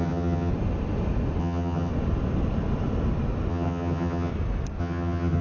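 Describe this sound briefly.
Steady low rumble of an off-road truck driving on a trail, engine and tyre noise heard from inside the cab.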